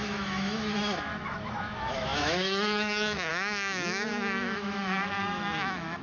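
Motocross bikes racing, their engines revving up and down as the riders work the throttle, more than one bike heard at once; loudest about two and a half seconds in as they come nearest.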